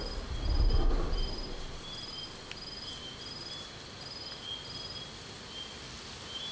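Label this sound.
forest ambience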